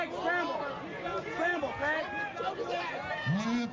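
A crowd of spectators and cornermen shouting and calling out over one another, several voices overlapping, with one louder shout near the end.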